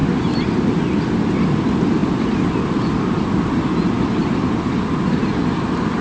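Rural outdoor ambience: a steady low rumble of background noise with faint, scattered bird chirps over it.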